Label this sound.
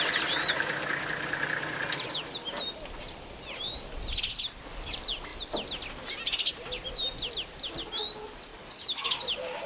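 birds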